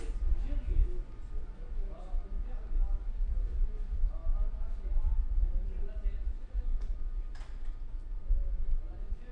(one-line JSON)
{"title": "Shuk ha-Katsavim St, Jerusalem - Suq", "date": "2015-03-20 08:30:00", "description": "The Suq in the Old City of Jerusalem. Early in the morning, most of the stores are still closed but a few merchants have already started working.", "latitude": "31.78", "longitude": "35.23", "altitude": "761", "timezone": "Asia/Hebron"}